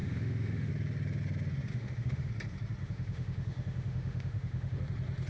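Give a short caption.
Side-by-side UTV engine idling close by, a steady low rumble.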